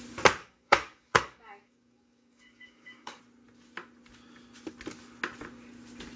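Three sharp knocks about half a second apart, then fainter scattered clicks and taps over a steady low hum.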